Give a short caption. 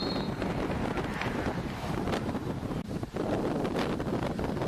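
Wind buffeting the camera microphone in a steady rumble, with faint distant voices of players calling.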